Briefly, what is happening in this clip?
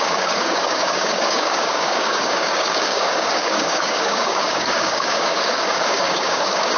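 Steady babbling of a stream flowing and splashing over rocks.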